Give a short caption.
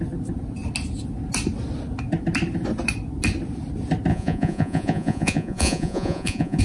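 A wooden rolling pin rolling dough into flat rounds on a plastic cutting board, with scattered sharp knocks and clicks as the pin and dough are handled.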